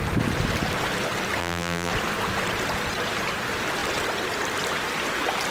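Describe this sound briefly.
Steady rushing of a flowing stream.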